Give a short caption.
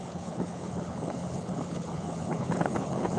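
Large farm tractor's turbo diesel engine running steadily under load while pulling a tillage implement, with wind buffeting the microphone.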